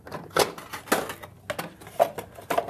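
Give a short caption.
A series of sharp knocks and clicks as a Gaggia Titanium espresso machine's stainless drip tray and dregs drawer are pushed home and its front service door is shut.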